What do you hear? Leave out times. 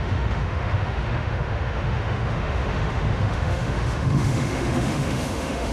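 Norfolk Southern diesel freight locomotives approaching and passing close by, their engine rumble and rail noise building.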